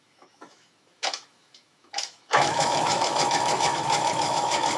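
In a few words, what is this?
sewing machine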